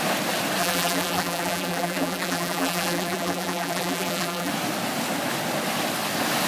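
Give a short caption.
Volcanic hot-spring steam vents and a boiling spring pool giving off a steady rushing hiss of escaping steam and churning water.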